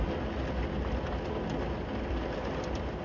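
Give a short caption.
Heavy rain falling steadily, a dense even hiss with scattered drop ticks.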